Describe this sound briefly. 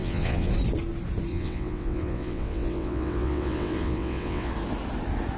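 Compressed air hissing from a LAZ E301D1 trolleybus's pneumatics.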